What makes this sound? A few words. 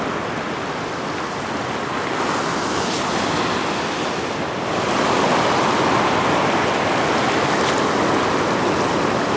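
ocean waves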